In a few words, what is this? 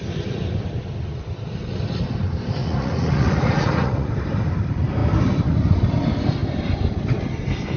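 helicopter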